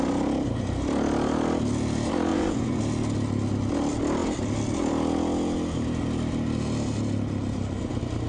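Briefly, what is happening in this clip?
Suzuki LTZ 400 quad's single-cylinder four-stroke engine running under way, its note rising and falling as it accelerates and eases off.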